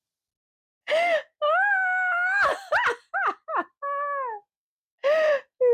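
A woman laughing helplessly in a run of long, high-pitched, wailing cries that rise and fall in pitch, starting about half a second in.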